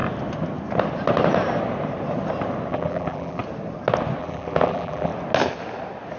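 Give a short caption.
Distant fireworks going off: about ten irregular sharp bangs and pops.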